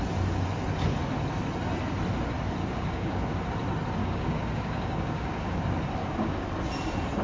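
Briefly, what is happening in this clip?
Fire apparatus setting off on an emergency call.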